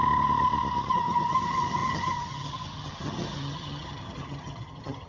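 A small sports car driving past and away, its engine note dropping in pitch and fading. A steady tyre squeal carries over the first two or so seconds.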